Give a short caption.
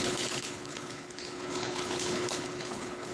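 Corn-meal puff extruder running: a steady motor hum under a continuous crackling hiss as the hot puffed corn tube is forced out of the heated die.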